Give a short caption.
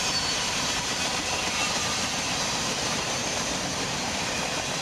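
Freight train of covered hopper cars rolling past: a steady, loud, unbroken noise of steel wheels running on the rails.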